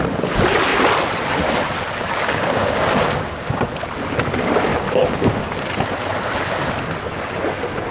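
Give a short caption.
Sea water splashing and rushing around a small boat, with wind buffeting the microphone.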